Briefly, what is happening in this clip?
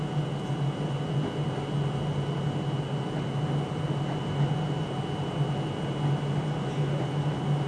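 Diesel multiple units in the station: a Class 142 Pacer railbus runs in with a steady engine drone.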